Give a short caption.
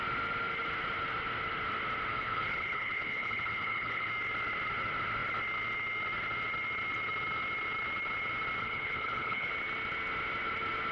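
Yamaha XJR motorcycle riding at a steady cruising speed: a continuous rush of wind with a steady high whistling tone over it and the engine running underneath.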